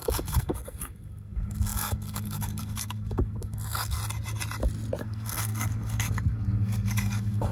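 Irregular scraping and clicking as objects are handled, over a steady low hum that starts about half a second in and grows louder near the end.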